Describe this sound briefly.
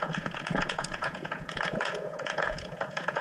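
Underwater crackling from snapping shrimp: a dense, irregular patter of sharp clicks that never stops.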